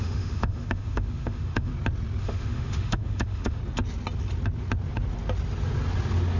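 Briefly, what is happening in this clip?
Meat cleaver chopping roast pork and sausage on a round wooden chopping block.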